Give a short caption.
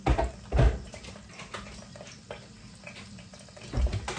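Kitchen cookware and utensils knocking and clattering.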